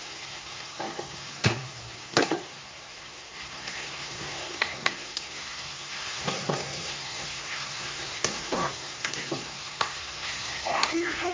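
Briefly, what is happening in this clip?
Paneer pieces and onion-tomato masala sizzling in hot oil in a kadai, with a metal ladle clicking and scraping against the pan as it stirs.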